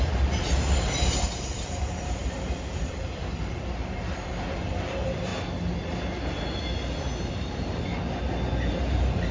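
Freight train of enclosed autorack cars rolling past: a steady low rumble of steel wheels on rail, with a high wheel squeal about half a second in and fainter squeals later.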